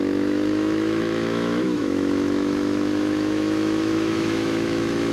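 Supermoto motorcycle engine pulling under steady acceleration, its pitch climbing slowly, with a quick gear change about one and a half seconds in, over wind rush at road speed.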